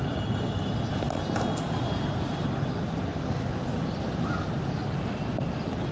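Cricket bat striking the ball twice during a top-hand batting drill, a sharp crack each time about four seconds apart, over steady outdoor background noise.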